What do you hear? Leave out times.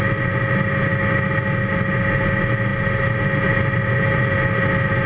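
Helicopter in flight heard from inside the cockpit.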